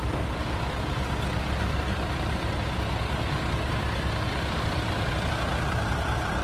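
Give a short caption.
Compact excavator's diesel engine running steadily, a low rumbling drone.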